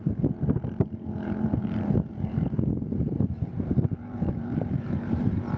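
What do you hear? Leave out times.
Toyota Hilux pickup's engine running as it drives over loose sand, heard from a distance under heavy wind buffeting on the microphone.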